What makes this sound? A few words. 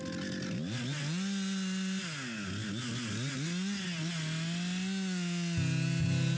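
chainsaw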